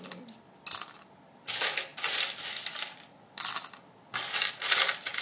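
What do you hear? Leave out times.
Small letter tiles and metal charms clattering and clinking in several bursts with short pauses between, being shaken and cast onto a spread of cards.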